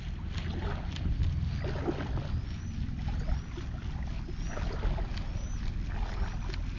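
Shallow seawater sloshing and lapping, with wind rumbling on the microphone and a few faint high chirps in the middle of the stretch.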